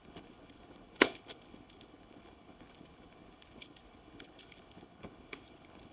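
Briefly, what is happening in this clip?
Wood fire crackling in a fireplace: irregular sharp pops and snaps over a faint steady hiss.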